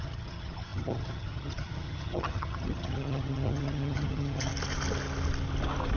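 Low rumble of wind and water against a bass boat's hull, with a few light clicks. From about three seconds in, a steady low electric hum comes in, typical of a bow-mounted trolling motor running.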